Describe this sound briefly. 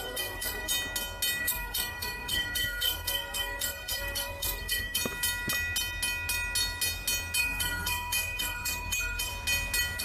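Railroad grade-crossing bell ringing with even, rapid strikes while the crossing signals are active for an approaching train.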